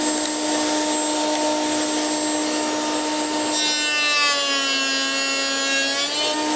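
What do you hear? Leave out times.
Router in a router table running at full speed, a steady high whine.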